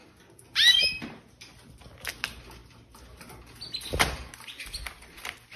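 Red factor canaries calling in their cage: one loud, ringing chirp about half a second in, then a few short, high chirps, with scattered light taps and rustles between them.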